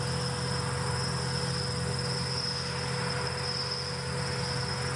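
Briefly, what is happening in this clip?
A steady, unbroken chorus of crickets chirping, over a low, steady engine hum from the harvesting machines working in the field.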